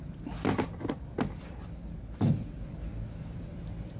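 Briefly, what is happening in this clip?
Metal parts of a LiFePO4 cell being handled during teardown, clinking and knocking against each other and the table.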